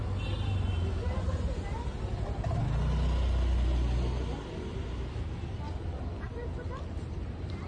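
Busy street ambience: vehicle traffic and people's voices in the background, with a louder low rumble from about three to nearly four and a half seconds in.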